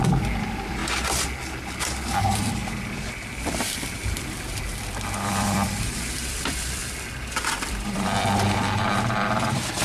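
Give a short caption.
Chunky glitter spooned from a small plastic cup and sprinkled onto an epoxy-coated tumbler, falling onto paper below in spells of soft noise.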